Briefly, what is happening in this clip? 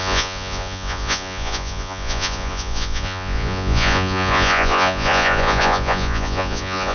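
Wood campfire burning on an iron grill stand, crackling with sharp pops and snaps scattered throughout.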